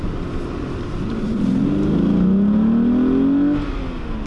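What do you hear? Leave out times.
A Volkswagen 2.8 VR6 engine (174 PS) in a Golf 4 Cabrio accelerating hard through the gears.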